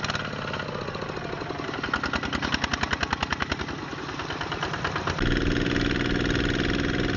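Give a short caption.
Kubota RT155 walking tractor's single-cylinder diesel engine running under load, hauling a loaded trailer through mud.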